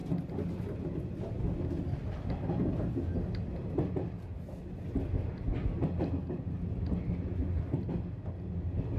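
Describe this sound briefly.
Rumble of a 415-series electric train's wheels on the rails heard from inside the driving cab.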